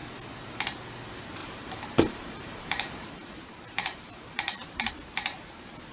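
Computer mouse buttons clicking: about ten sharp clicks, several in quick pairs, with one heavier knock a little over one and a half seconds in.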